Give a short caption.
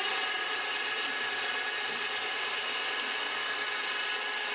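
Electric motor of a hoist or lift whining steadily as it lowers an outboard motor into a test tank.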